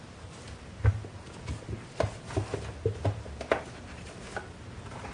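Handling noise as hands slide a boxed radio out of a fabric drawstring bag and its protective wrap: soft rustles with scattered light taps and knocks, the sharpest about a second in.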